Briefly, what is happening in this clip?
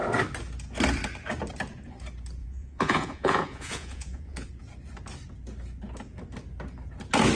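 Plastic BMW kidney grille and its retaining clips clicking, rattling and snapping as the grille is pried and worked loose from the bumper, in an irregular run of small clicks.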